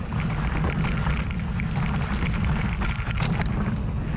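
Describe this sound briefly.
Ibis Ripmo V2 mountain bike descending a steep dirt trail at speed: tyres rolling over rough ground and the bike clattering over rocks and roots, with a heavy rush of wind buffeting the microphone.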